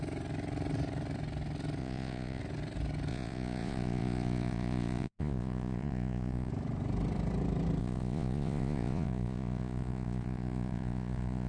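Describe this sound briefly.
A small boat's engine running steadily, with three brief cut-outs.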